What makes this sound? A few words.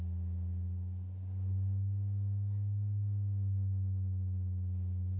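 PA subwoofer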